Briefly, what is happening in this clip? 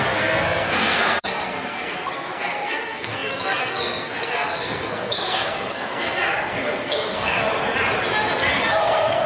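Basketball gym during live play: indistinct crowd and player voices echoing in a large hall, with a basketball bouncing on the hardwood court.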